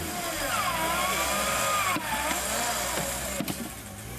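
Suzuki Jimny's engine revving high as the 4x4 works through deep mud, its pitch wavering up and down, then settling back to a lower, steadier run about four seconds in.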